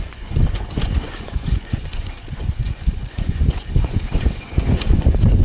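Mountain bike descending a rough dirt and root trail: tyres rumbling over the ground, with frequent uneven thumps and rattles as the bike hits bumps, and wind buffeting the microphone.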